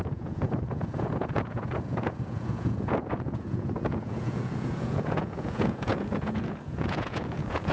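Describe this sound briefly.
Wind buffeting the microphone of a Yamaha motorcycle being ridden on the road, with the bike's engine running underneath.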